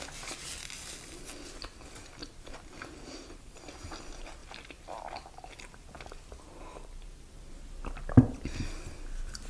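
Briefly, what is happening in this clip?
Close-up chewing and biting of a soft lavash shawarma wrap filled with chicken, tomato and pickled cucumbers: wet mouth sounds with small clicks and crunches.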